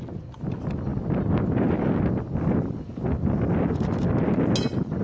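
Wind buffeting the microphone: a rumbling rush that rises and falls unevenly, with a brief high-pitched sound about four and a half seconds in.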